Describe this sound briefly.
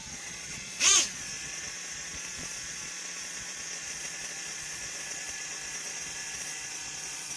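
Radio-controlled monster truck's motor whining and revving.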